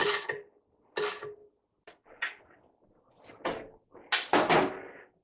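Clunks and knocks of a washing machine's sheet-metal front panel being handled and fitted back onto the cabinet, after some tapping of a screwdriver at a fixing. The knocks come one at a time, with the loudest cluster near the end.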